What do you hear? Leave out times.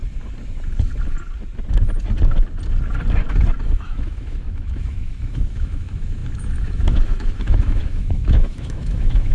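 Mountain bike descending a rocky, rooty trail: a steady low rumble of wind on the microphone, with frequent sharp knocks and clatter as the tyres and frame hit rocks and roots.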